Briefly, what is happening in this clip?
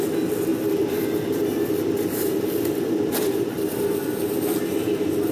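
A clear plastic bag crinkling and rustling as it is handled, with scattered sharp crackles.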